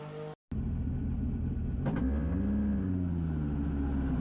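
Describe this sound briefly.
Twin-turbo 2014 Dodge Viper's V10 engine accelerating hard. It is first heard from trackside as it launches and pulls through the gears.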